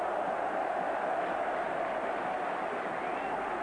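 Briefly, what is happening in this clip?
Football stadium crowd.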